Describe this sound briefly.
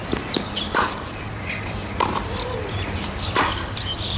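Tennis rally on a hard court.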